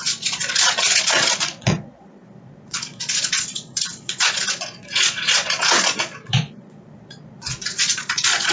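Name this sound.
card pack wrapper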